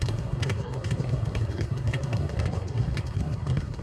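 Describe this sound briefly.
Lawn-tractor engine running steadily, with a low rumble and rapid irregular ticking.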